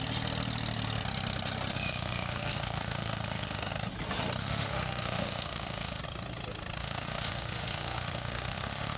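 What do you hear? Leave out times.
Tractor engine running steadily with a low, even throb, its level dipping briefly a few times.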